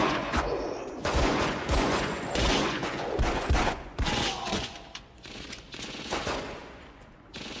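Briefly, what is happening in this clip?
Heavy exchange of gunfire, pistols among the guns, with many shots in rapid strings.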